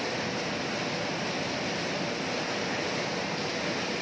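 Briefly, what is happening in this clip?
Steady din of cashew-processing machinery running in a factory hall, an even rushing noise with a faint steady hum.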